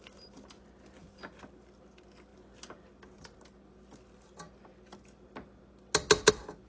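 Spatula scraping thick choux dough off the sides of a stainless steel stand-mixer bowl: soft scrapes and light taps, then near the end about a second of loud, rapid clattering strokes against the bowl.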